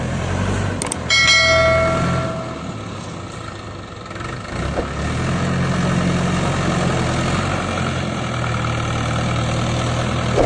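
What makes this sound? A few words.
tractor engine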